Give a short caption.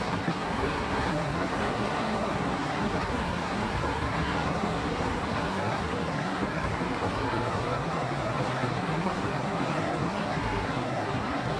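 Steady rushing wind noise from airflow buffeting the microphone of a camera mounted on an RC glider in flight.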